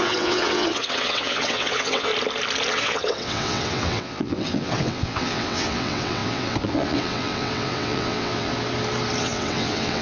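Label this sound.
water pouring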